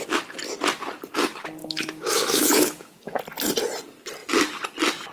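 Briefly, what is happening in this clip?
Close-miked eating sounds: a person chewing and crunching cold noodles and side food, with a few louder, brief mouth noises along the way.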